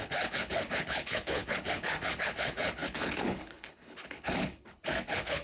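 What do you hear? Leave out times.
A small hacksaw cutting through a white plastic pipe with fast back-and-forth strokes, a dry rasping scrape.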